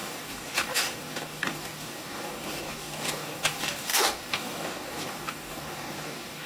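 Dry autumn leaves rustling and crackling in short, scattered bursts as a kitten moves among them, with the loudest crackle a little past the middle. A faint low hum runs underneath.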